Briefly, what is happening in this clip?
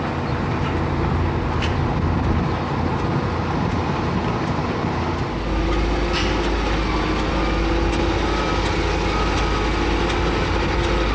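Diesel engines of heavy earth-moving machinery running under work, their pitch wavering a little as the load changes.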